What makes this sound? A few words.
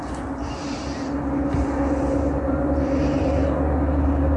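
hum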